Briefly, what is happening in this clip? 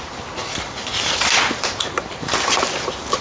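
A sheet of paper handled at a wooden lectern: a few light knocks and clicks.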